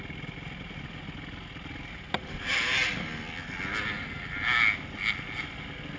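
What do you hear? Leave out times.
Dirt bike engine heard from on board while riding.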